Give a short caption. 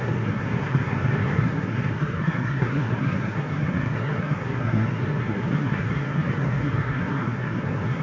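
Steady engine and tyre noise of a car cruising at highway speed, heard from inside the cabin.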